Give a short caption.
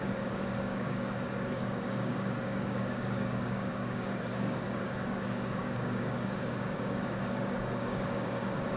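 Bridgeport milling machine running steadily at constant speed, its spindle motor giving a steady hum as it drills holes in a 3/4-inch square metal bar.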